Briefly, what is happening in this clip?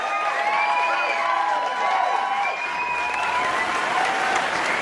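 Crowd cheering and applauding.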